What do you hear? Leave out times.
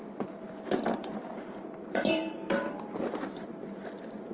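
Stainless steel bowl and china plate knocking and clinking on a wooden table as they are handled, a few separate strikes.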